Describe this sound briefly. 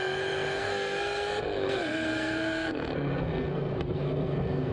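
Ford Mustang Mach 1's 4.6-litre DOHC V8 through an aftermarket exhaust, heard at the tailpipe while driving. It accelerates hard.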